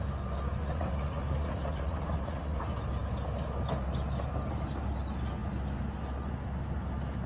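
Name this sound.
bulldozer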